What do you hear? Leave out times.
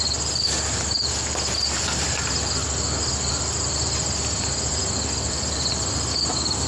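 Crickets chirping outdoors.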